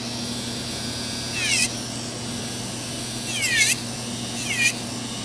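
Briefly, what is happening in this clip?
Electric nail drill with a cylinder bit grinding gel off a fingernail: a steady motor hum under repeated whining strokes, each dipping and rising in pitch.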